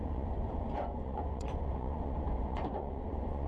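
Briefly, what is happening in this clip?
A fishing boat's engine running steadily with a low drone, dotted with light clicks and knocks from fishing tackle being handled at the rail.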